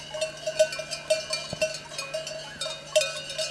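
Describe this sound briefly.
Bells worn by a grazing flock of sheep clanking and jangling irregularly, several bells of different pitch ringing over one another.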